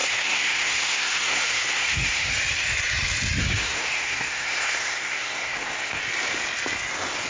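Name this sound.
flare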